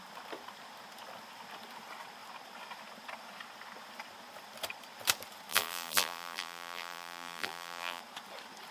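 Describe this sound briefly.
Hollow knocks and clacks of bamboo poles striking one another as a bamboo raft is handled and stepped on.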